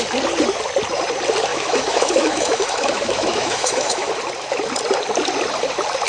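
River water running and trickling steadily around a wader, with a few small clicks from handling a speargun shaft.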